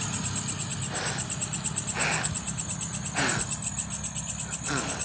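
A high, rapidly pulsing insect trill, cricket-like, running steadily throughout. About five short rustles break in over it, a second or so apart.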